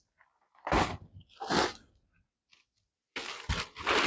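A storage stool being unpacked and handled: two sharp knocks a little under a second apart, then from about three and a half seconds in, a dense stretch of crackling and rustling of packaging with a few knocks.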